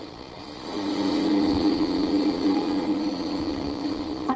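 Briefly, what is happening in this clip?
Sony CXA1619 radio receiver board's audio output on the medium-wave band: a steady buzzing hum with static hiss.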